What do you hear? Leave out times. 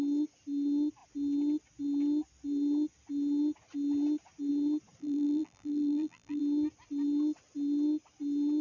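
Recorded quail call played through a speaker as a trapping lure.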